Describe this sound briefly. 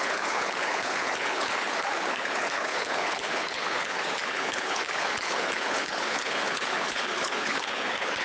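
Audience applause.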